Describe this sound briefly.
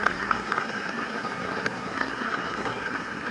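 Wind rushing over the handlebar-mounted camera's microphone while riding a trike, with the trike's engine running underneath.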